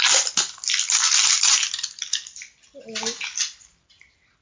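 Foil wrapping on a slime tub crinkling and tearing as it is pulled open: a rapid run of sharp crackles that stops about two seconds in.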